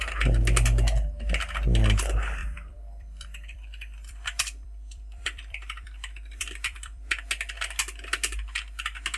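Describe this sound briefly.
Computer keyboard typing: runs of quick key clicks with short pauses, over a steady low hum.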